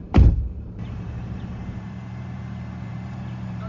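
A Mitsubishi Challenger four-wheel drive's engine running steadily at low revs, with no revving. A single loud, sharp thump comes about half a second in.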